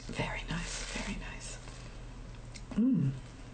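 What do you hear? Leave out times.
Close-miked biting and chewing of a crunchy fried spring roll (lumpia), with scattered crunches and small mouth clicks.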